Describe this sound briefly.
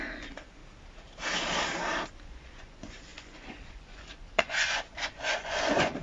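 Paper rustling as a printed book dust jacket is pulled from its paper backing sheet and wrapped around a hardback book.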